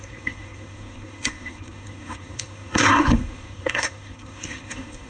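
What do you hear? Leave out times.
Scissors trimming the ends of a thin cord.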